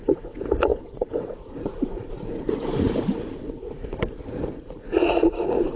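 River water sloshing and splashing around a fallen dirt bike as it is hauled upright, with several sharp knocks.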